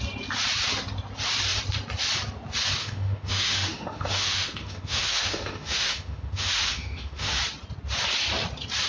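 A broom sweeping leaves and grit across a concrete floor in repeated swishing strokes, about one and a half strokes a second.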